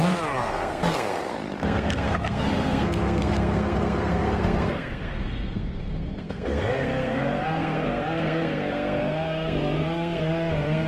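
Chainsaw revved up and down several times, dropping to a steady idle, then held at full throttle with a slightly wavering pitch for the second half.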